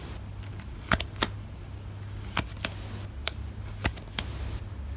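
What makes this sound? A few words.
trading cards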